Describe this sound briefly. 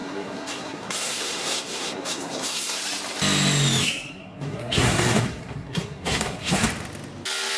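Short cuts of shop work on a sheet of diamond plate.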